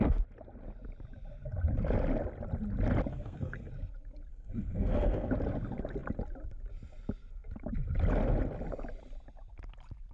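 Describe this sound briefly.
A scuba diver's breathing heard underwater.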